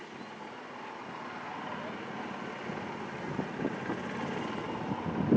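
Steady wind rushing on the microphone, slowly growing louder, with a few short low gusts near the end.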